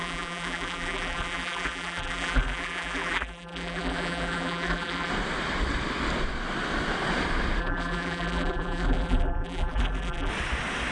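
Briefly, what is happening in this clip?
Whitewater rapids rushing loudly around a kayak running through them, with irregular low thumps of water and wind buffeting the microphone.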